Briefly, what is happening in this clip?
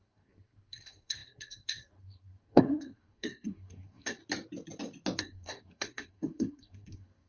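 Metal utensil clinking against the sides of a glass dessert cup while beating eggs and stirring in chopped parsley: irregular quick clinks.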